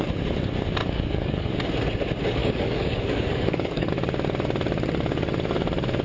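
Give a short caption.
Go-kart's small engine heard from the kart itself at racing pace, its pitch climbing steadily on the straights and dropping back sharply a few times as the throttle is lifted for corners.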